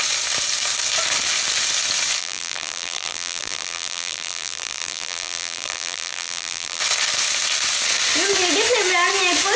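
Sliced onion and green capsicum sizzling in hot oil in a stainless steel pan, with scattered clicks of a spatula against the pan. A wavering pitched sound comes in over the sizzle near the end.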